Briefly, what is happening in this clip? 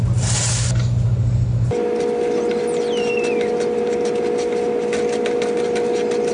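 Kitchen cooking sounds: scattered clinks and knocks of a frying pan and utensils over a steady hum.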